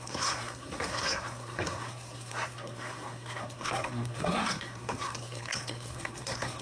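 Wooden spatula stirring goat meat in tomato sauce in a pot, in irregular scrapes and knocks against the pot, with the meat and sauce frying underneath.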